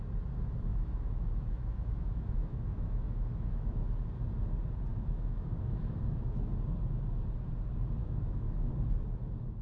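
Cabin noise of a VW Golf Sportsvan with a 1.5 TSI turbocharged four-cylinder petrol engine and DSG gearbox, heard from the driver's seat while cruising: a steady rumble of engine and road noise that fades out near the end.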